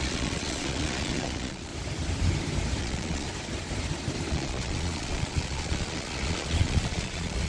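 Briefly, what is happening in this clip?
Heavy rain pouring down in a summer thunderstorm, a steady dense hiss, with an uneven, gusty low rumble of wind underneath.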